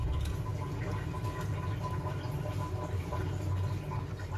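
Water dripping and draining from freshly soaked jackfruit seeds in a plastic mesh strainer over a steel sink, with the wet seeds shifted about by hand. The sound is faint and steady throughout, with a heavier handling thump at the very start.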